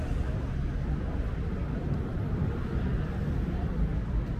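City street ambience: a steady rumble of road traffic with no single sound standing out.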